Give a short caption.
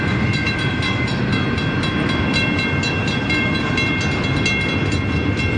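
Double-stack intermodal freight train rolling past at a grade crossing: a steady heavy rumble and rattle of wheels and container cars, with steady high-pitched ringing tones over it.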